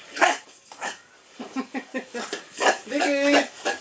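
Young fattening pigs grunting in quick runs of short calls, with one drawn-out squeal near the end, while they are doused with water and scrubbed. There is a brief louder burst, likely a splash, about half a second in.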